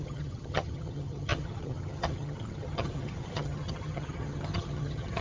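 Low, steady rumble of a boat's engine under way, with a sharp click repeating about every three-quarters of a second.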